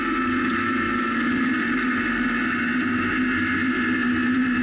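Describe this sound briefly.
Rally car engine heard from inside the cabin, running hard at steady high revs on a gravel stage.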